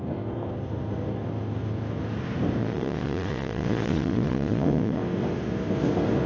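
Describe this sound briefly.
Outdoor ambience: wind rumbling and buffeting on a phone microphone over general street and crowd noise.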